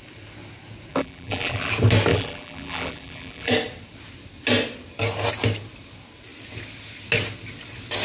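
Flat metal spatula scraping and knocking against a metal kadai while stirring fried rice. The knocks are irregular, the sharpest a little under four and five seconds in.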